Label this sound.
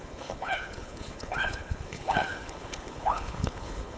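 puppy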